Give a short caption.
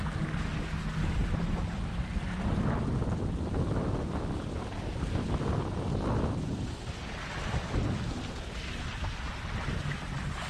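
Wind buffeting the microphone and water rushing and splashing along the hulls of a Hobie 16 catamaran under sail, rising and falling with the gusts, with a low hum that comes and goes several times.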